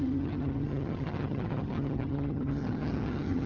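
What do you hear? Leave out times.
Motorcycle engine and exhaust heard from the rider's seat.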